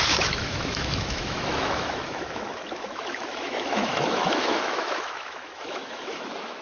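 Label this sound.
water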